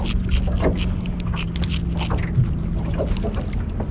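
Water lapping and slapping against a small boat's hull, with many short scattered clicks and splashes, over a steady low hum that stops about three-quarters of the way through.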